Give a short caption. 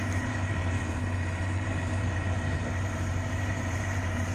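Engine of an Amphibex amphibious icebreaker running steadily: a constant low drone with fainter steady tones above it, unchanging throughout.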